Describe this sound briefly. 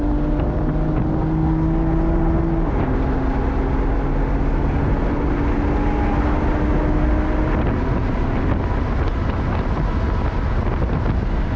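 BMW M4 Competition's twin-turbo straight-six engine at full throttle on a race track, heard from inside the cabin.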